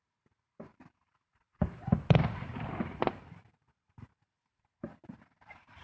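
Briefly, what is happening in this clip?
Aerial fireworks going off: a few small scattered pops.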